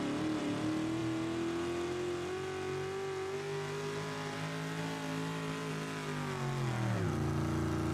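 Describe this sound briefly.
Hot rod pulling tractor's engine held at high revs through a pull.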